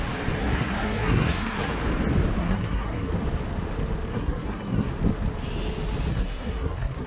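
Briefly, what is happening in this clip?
Steady wind and road noise from a bicycle being ridden over pavement, with low tyre rumble and wind on the handlebar-mounted microphone.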